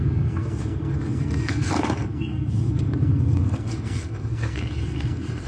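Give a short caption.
Clear plastic bag crinkling and loose slate pencils clicking against each other as hands sort through them, with a few sharper clicks here and there. A steady low hum runs underneath.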